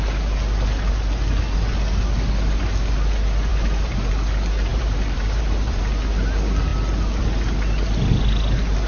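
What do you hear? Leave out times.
Steady, even hiss of background noise with a constant low hum underneath; no speech.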